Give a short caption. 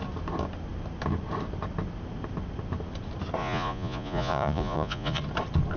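A sheet of origami paper being folded and creased by hand: rustling and crinkling, with quick taps and clicks as the fingers press the folds flat.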